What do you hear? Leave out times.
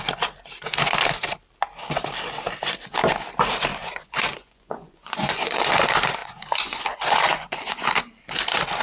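Kraft wrapping paper crinkling and rustling in irregular bursts as it is pressed and tucked around a rolled leather belt inside a wooden box.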